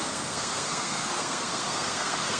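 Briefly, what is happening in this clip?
Steady rush of falling water from a waterfall, an even, unbroken hiss with no gaps.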